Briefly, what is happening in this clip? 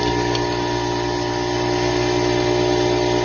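A small electric motor running steadily, humming with several fixed tones that hold level throughout.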